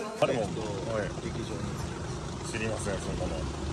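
People's voices in casual chatter, with a low rumble underneath that grows stronger in the second half.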